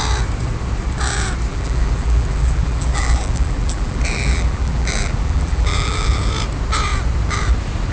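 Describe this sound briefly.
Young carrion crow cawing.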